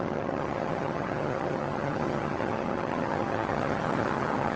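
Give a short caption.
Inside a city bus cruising at road speed: a steady drone of engine and tyre noise, with a steady pitched hum running through it.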